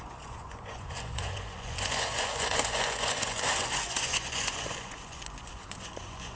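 Close crunching and crackling of a camera being picked up and carried, strongest from about two to five seconds in, after a knock right at the start.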